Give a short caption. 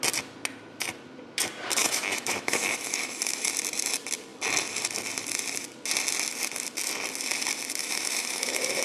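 Stick (arc) welding on a steel stair tread plate: a few short crackles as the electrode strikes the arc.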